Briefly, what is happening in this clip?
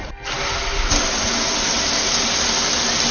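Shower running: a steady spray of water hissing onto the tiled floor.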